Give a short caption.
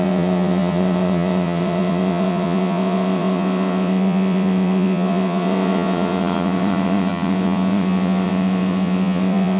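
Suzuki GSX-S150's single-cylinder engine running through its stock exhaust while riding, the pitch climbing slowly as it gathers speed.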